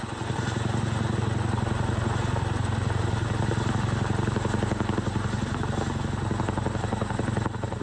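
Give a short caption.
CH-47 Chinook tandem-rotor helicopter hovering overhead with a slung load, its rotor blades beating in a fast, steady chop.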